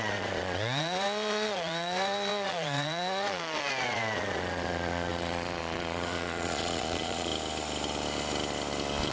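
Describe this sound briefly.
Petrol two-stroke chainsaw, freshly started, idling steadily.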